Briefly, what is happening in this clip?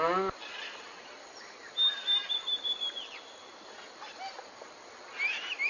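Birds chirping and singing.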